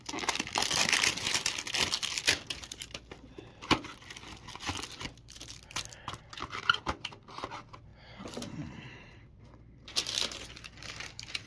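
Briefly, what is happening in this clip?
Plastic wrap on trading-card packs crinkling and tearing in irregular bursts as hanger boxes are opened.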